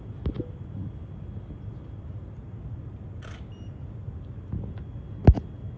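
Camera shutter clicks from several photographers' cameras and phones, over a low steady room hum, with one sharp, loud click near the end.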